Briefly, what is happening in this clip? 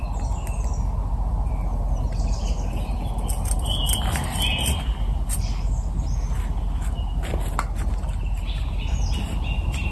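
Birds singing, with short repeated chirps, over a faint low background hum, with a few sharp clicks close by.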